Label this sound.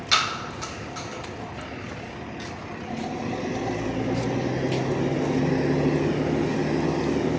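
engine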